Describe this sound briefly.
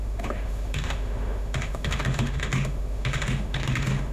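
Typing on a computer keyboard.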